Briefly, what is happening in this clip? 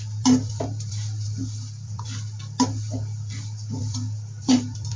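Wire-mesh skimmer scraping and clinking against an aluminium kadhai in irregular strokes as melon seeds and grated dry coconut are stirred while dry-roasting. A steady low hum runs underneath.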